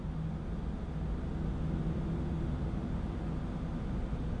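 Steady low rumble of background noise with a faint hum, no distinct events.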